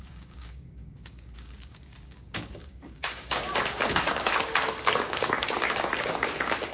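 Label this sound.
applause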